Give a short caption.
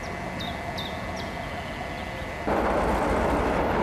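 A bird gives a few short descending chirps over faint outdoor ambience.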